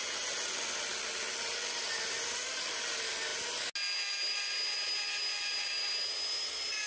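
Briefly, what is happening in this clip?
Electric die grinders with carving burrs running at high speed against wood: a steady high-pitched whine over a grinding rasp, the pitch dipping briefly as the bit bites in. The sound changes abruptly a few times where one clip gives way to the next.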